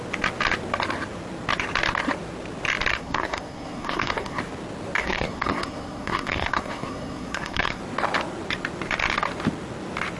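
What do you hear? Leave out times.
LULA magazine loader pressing 7.62 mm cartridges one at a time into an AK-47 magazine.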